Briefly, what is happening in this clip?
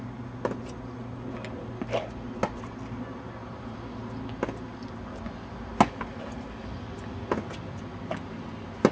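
Tennis ball struck back and forth by rackets in a steady practice rally.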